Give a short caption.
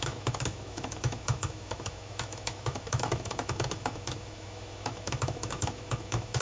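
Typing on a computer keyboard: bursts of quick key clicks broken by short pauses, over a faint steady hum.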